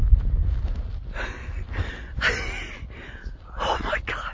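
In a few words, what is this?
whisper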